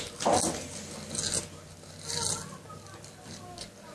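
A person chewing a mouthful of food: a few short, faint crunches in the first couple of seconds.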